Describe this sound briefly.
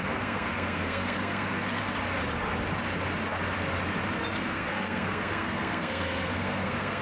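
SANY hydraulic excavator's diesel engine running steadily under load while its bucket tears into a building's masonry, with a few sharp knocks of breaking concrete.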